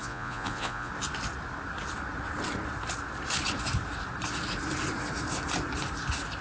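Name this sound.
photo cards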